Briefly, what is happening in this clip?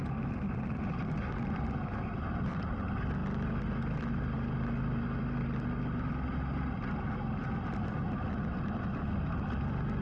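Motorcycle engine running steadily while riding, its low note shifting now and then with the throttle, under constant wind and road noise.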